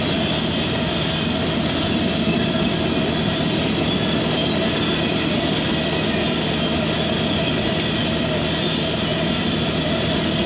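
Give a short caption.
Tank cars of a CSX freight train rolling past: a steady noise of steel wheels on rail, heard from inside a car.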